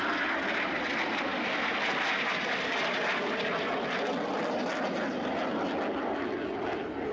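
Jet engine noise from the Turkish Stars' Canadair NF-5 fighters flying overhead: a loud, steady rush that dips briefly near the end.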